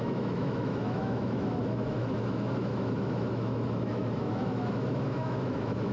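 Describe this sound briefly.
Steady cockpit noise of a CT-114 Tutor jet in flight: its single turbojet engine and the air rushing past the canopy make a constant loud rumble with a strong low hum that does not change.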